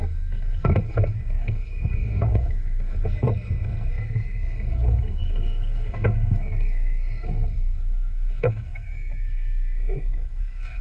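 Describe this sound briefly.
Small fishing boat on open water: a steady low rumble of wind and water against the hull.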